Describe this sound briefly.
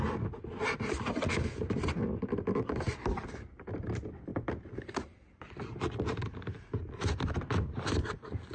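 Plastic pry cards scraping and grinding in the seam of an LG UltraFine 5K monitor's back cover, with irregular sharp clicks and knocks, as the hooks around its edge are worked loose.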